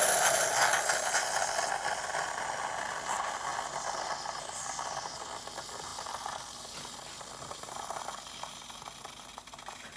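Bosch Tassimo pod machine dispensing frothed milk from a milk pod into a glass: a steady hiss of the pour that slowly fades. Near the end it turns to short irregular sputters as the milk cycle finishes.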